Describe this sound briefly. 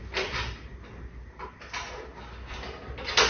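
Hands fitting replacement LED backlight strips inside an opened flat-screen TV: irregular light clicks, taps and scrapes of plastic and metal parts being handled.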